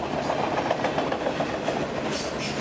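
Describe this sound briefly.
Freight train of auto-rack cars rolling past.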